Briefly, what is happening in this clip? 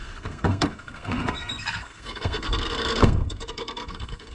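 Irregular knocks, clicks and rustling as someone climbs out of a Scania truck cab.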